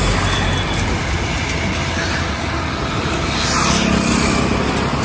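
Steady road-traffic rumble. About three and a half seconds in, one vehicle's engine note rises over it briefly.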